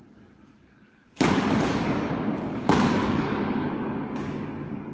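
Wooden sparring sticks striking during a bout: two loud sharp cracks about a second and a half apart, with fainter knocks between and after. Each crack rings on in a long echo off the bare walls of the court.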